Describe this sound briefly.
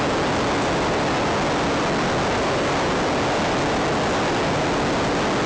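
Sound from a small camera riding on a radio-controlled model plane in flight: loud, steady wind rush over the microphone with the hum of the motor and propeller underneath, its pitch stepping up and down a few times.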